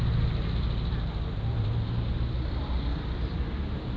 Ln., Zhongzheng Rd., Yuanlin City - Walking on the road
Walk through the market, Traffic sound, Selling voice
Changhua County, Taiwan, January 2017